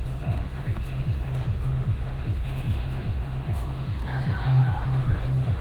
Shatian Rd., Shalu Dist. - Matsu Pilgrimage Procession
Matsu Pilgrimage Procession, A lot of people, Directing traffic, Whistle sound, Footsteps
Taichung City, Taiwan, 27 February 2017, ~11:00